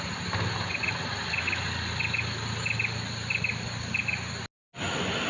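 A chirping insect giving short double chirps about every two-thirds of a second over a low, steady engine hum. The sound drops out completely for a moment near the end.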